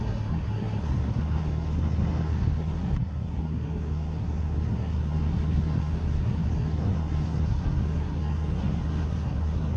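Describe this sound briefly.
Side-by-side UTV engine running steadily while driving, a low drone picked up by a camera mounted on its hood.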